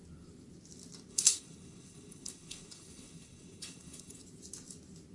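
Light handling sounds of thin wooden window-frame strips and masking tape on a work table: a sharp click about one and a half seconds in and a few fainter ticks, over a low steady room hum.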